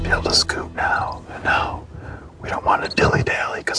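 A man whispering in short, broken phrases, with sharp hissing sibilants.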